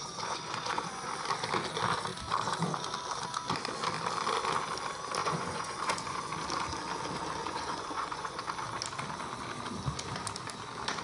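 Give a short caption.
Toy fire engine driving inside a loop of flexible linked plastic track, its small motor running while the track segments click and clatter steadily as the loop rolls round it like a caterpillar tread.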